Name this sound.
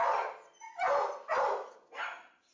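dog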